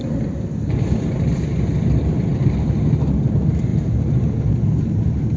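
Steady low rumble of a car being driven slowly, engine and tyre noise heard from inside the cabin.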